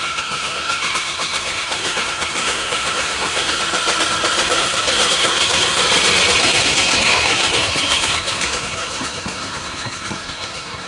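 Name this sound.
steam train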